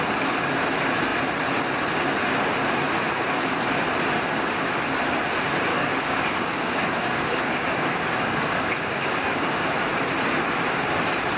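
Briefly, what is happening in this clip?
Heavy rain pouring steadily, an even hiss with no letup.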